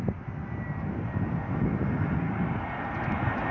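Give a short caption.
Airbus A320-214's CFM56-5B turbofan engines on final approach: a steady jet rumble with a thin whine on top, growing louder as the airliner nears.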